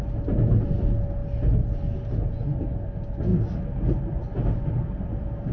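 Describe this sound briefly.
Cabin noise of a Series E257 electric limited express train running at speed: a steady low rumble of wheels on rail, irregular clicks and knocks from the track, and a steady hum held throughout.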